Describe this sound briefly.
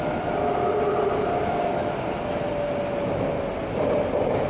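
Running sound inside an Eidan 03 series subway car: the wheels rumble on the rails while the VVVF inverter motor whine falls steadily in pitch as the train slows.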